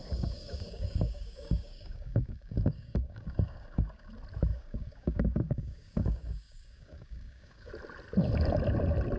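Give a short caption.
Scuba diver breathing underwater through a regulator.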